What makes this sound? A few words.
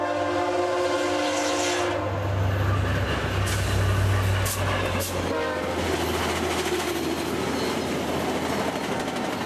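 passenger train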